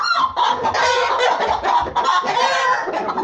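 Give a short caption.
A young Aseel (Indian game) rooster squawking and clucking in alarm as it is caught and held, with scuffling and wing flaps.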